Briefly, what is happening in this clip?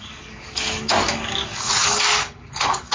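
Handling noise: a string of sharp knocks and taps as plastic bottles and containers are moved and set down.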